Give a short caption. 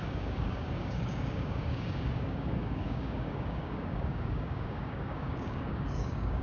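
Steady rumble of distant urban road traffic, heaviest in the low range.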